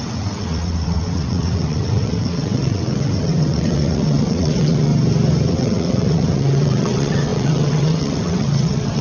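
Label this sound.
engine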